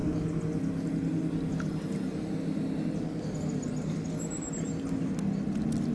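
A motor or engine hums steadily at a low pitch, rising slightly in pitch near the end.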